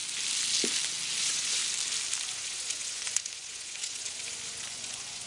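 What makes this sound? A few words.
frying food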